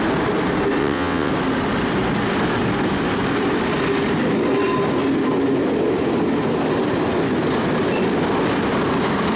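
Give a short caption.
Underfloor diesel engines of a first-generation diesel multiple unit running under power, heard from aboard the moving train.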